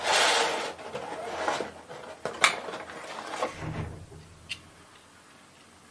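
Small plastic toy dollhouse furniture being handled and lifted out of a thin plastic packaging tray: crinkly rustling of the tray, a sharp plastic click a little before the middle, a low thump, and a smaller click, then it goes quiet.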